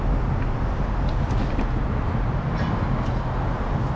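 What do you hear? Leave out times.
City street traffic.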